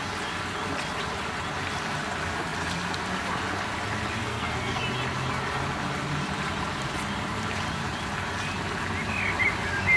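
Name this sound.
bird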